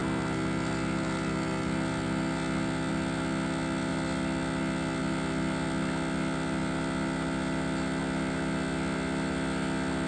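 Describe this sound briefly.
A boat's engine running at a steady speed, a constant low hum that does not change.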